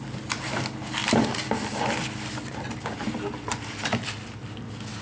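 Light rustling of a protective wrap being pulled off a plastic dome security camera, with a few soft clicks and taps as the housing is handled.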